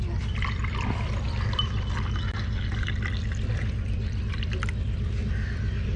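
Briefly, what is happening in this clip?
Lemon juice being poured from a glass jug into drinking glasses.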